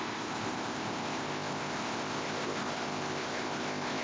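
Shallow mountain stream rushing over rocks in small whitewater rapids: a steady, even rush of water.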